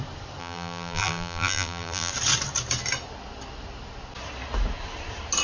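Dried flat noodles clattering as they are dropped into a pan of water, brittle sticks clicking and rattling against the pan. The clicks come in a run from about one and a half to two and a half seconds in, with a few more near the end.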